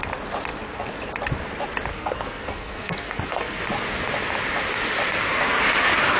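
Riding a bicycle on a smooth bike path: steady wind and rolling noise with irregular light clicks and rattles from the bike. Near the end a rush of noise swells up and fades.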